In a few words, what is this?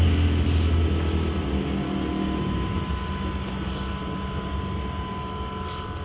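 engine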